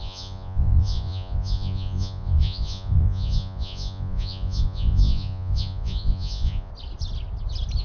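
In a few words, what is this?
birds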